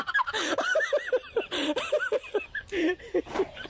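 Chickens clucking: a quick run of short calls that rise and fall in pitch, several a second.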